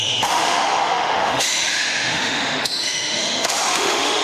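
Racquetball rally on an enclosed hardwood court: about four sharp smacks of the ball off racquets and walls, roughly a second apart, ringing in the court, with high-pitched sneaker squeaks on the wooden floor.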